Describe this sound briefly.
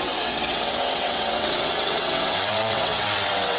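Two-stroke petrol chainsaw cutting into a solid wooden log. The engine pitch repeatedly sags and climbs again as the chain works through the wood, with a few abrupt drops along the way.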